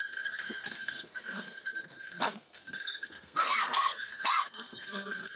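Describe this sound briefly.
Six-week-old rough collie puppies play-fighting, with a jumble of high-pitched yaps, barks and growls in bursts and short lulls.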